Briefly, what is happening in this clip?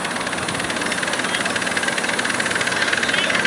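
7¼ inch gauge model steam locomotive of the GWR King class running, its exhaust beats coming fast and evenly and growing steadily louder as it approaches.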